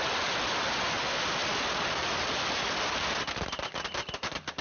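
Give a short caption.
A dense barrage of exploding firecrackers.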